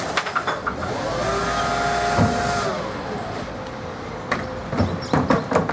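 Rear-loader garbage truck's hydraulic bin lifter tipping a wheelie bin: a whine that rises, holds, then falls away over about two seconds, with a knock partway through, over the truck's running engine. Near the end the plastic bin rattles and clatters as it is set down and wheeled off.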